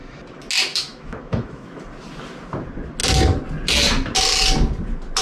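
Tool work: a series of short, sharp mechanical clicks and rasps, several quick bursts about a second apart, some with a faint whine.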